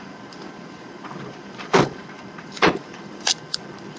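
Basketball trading cards being handled: a few short, dry sliding and tapping sounds as cards are moved, the first about two seconds in.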